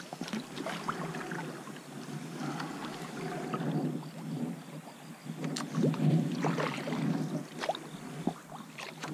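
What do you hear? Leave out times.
Double-bladed paddle stroking through calm water beside an inflatable kayak.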